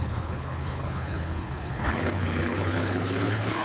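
Monster truck's supercharged V8 engine running loud, revving harder about two seconds in as the truck climbs a dirt mound onto its rear wheels.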